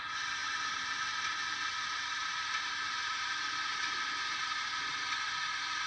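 Steady hissing from an H0 model steam locomotive's sound decoder, played through the model's small speaker and holding at an even level, like steam blowing off from a standing locomotive.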